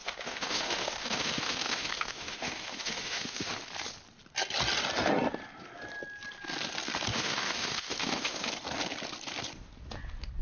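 Shovelfuls of hot charcoal and ash tipped onto foil-wrapped parcels in a brick fire pit: lumps of charcoal rattling and clinking as they fall, with the metal shovel scraping through the embers. The clatter stops near the end, leaving a low rumble.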